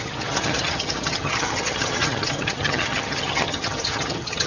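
Peas, minced beef and peppers in a watery tomato sauce sizzling in a frying pan, with wet stirring and fine crackling as a silicone spatula turns them.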